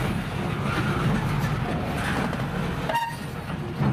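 Freight cars (bulkhead flatcars and a gondola) rolling past on yard track, a steady rumble of steel wheels on rail. About two and a half seconds in comes one short, high squeal.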